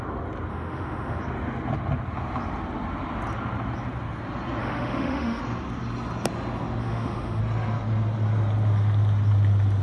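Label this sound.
car engine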